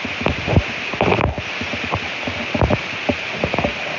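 Handling noise from over-ear headphones being held and turned in the hand: irregular clicks and knocks over a steady hiss.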